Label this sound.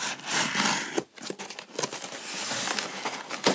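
cardboard box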